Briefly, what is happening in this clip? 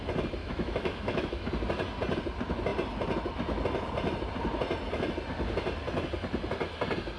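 A ChS200 electric locomotive and its passenger train approach and pass.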